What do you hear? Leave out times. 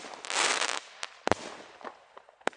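Standard Fireworks 'Bonfire Bash' 16-shot barrage cake firing.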